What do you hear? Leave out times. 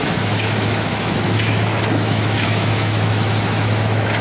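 Small petrol engines on concrete-pouring equipment running steadily, a continuous low drone with a broad rush of noise over it.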